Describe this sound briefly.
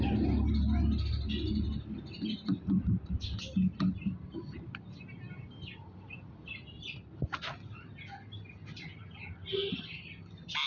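Rose-ringed (Indian ringneck) parakeet giving loud, harsh squawks.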